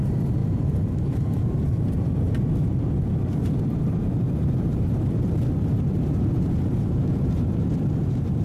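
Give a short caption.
Steady low rumble inside the cabin of an Airbus A330-300 moving on the ground, its Rolls-Royce Trent 700 engines running at an even setting.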